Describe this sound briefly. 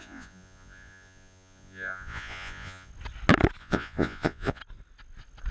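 Muffled voices picked up through a GoPro's waterproof housing, sounding narrow and nasal.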